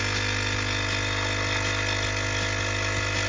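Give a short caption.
Nespresso capsule machine's pump buzzing steadily as it brews coffee into a cup.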